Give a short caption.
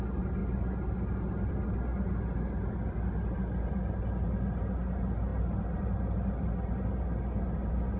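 Car engine idling: a steady, even low hum that does not change.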